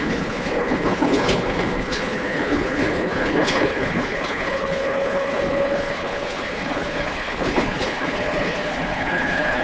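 Running sound of a JR East 719 series electric train, the whine its fans call the "jet sound": steady electrical whining tones that rise slowly in pitch, over rail noise. A few sharp clicks from the wheels over rail joints.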